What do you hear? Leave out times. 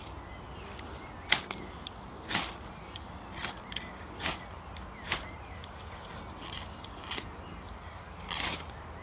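Ferro rod scraped repeatedly with a striker over birch bark tinder to throw sparks.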